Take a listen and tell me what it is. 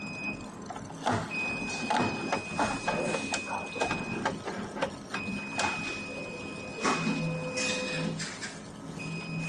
Sberbank-ATM-processed
Processed russian atm
16bit, atm, machine, recording, speech, voice